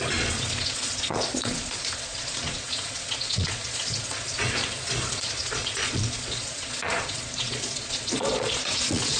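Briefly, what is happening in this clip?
Garlic sizzling as it sautés in hot oil, stirred with a utensil that knocks and scrapes against the pan now and then.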